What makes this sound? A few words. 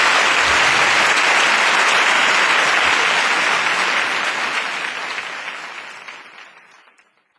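crowd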